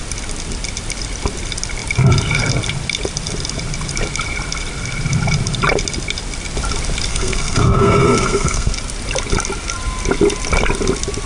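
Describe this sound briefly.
Underwater sound picked up by a diver's camera in its housing: muffled swishing and rushing water as the spearfisher swims, with scattered clicks and knocks.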